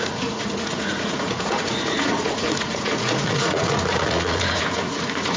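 Shaving brush working shaving soap into a tight, creamy lather in a bowl, a faint steady crackling swish.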